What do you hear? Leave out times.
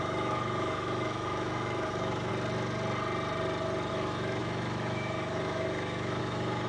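Central Machinery 16-inch scroll saw running at full speed.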